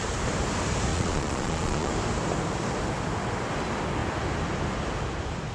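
Sea waves breaking on the shore: a swell of surf noise that builds about half a second in and eases off near the end.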